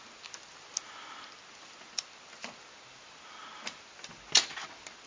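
Small metal clicks and taps of a steel cable clamp and its nuts being handled and fitted onto a steel cable, with one sharper click about two-thirds of the way through.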